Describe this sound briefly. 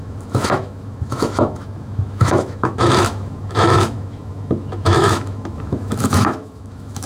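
Kitchen knife chopping on a wooden cutting board in single strokes.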